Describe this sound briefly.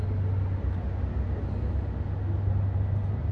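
City street traffic: passing cars and engines running as a steady noise.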